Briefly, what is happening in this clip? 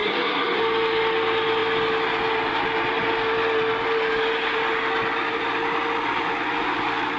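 NH Dabang 85 tractor's diesel engine running steadily under load while it pulls a disc harrow through ploughed soil, with a strong steady hum over the engine noise.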